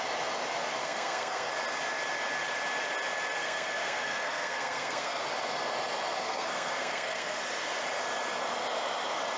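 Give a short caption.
High-wattage handheld hair dryer blowing steadily, held close over wet paint to dry it: an even rush of air with a thin, steady whine from the motor.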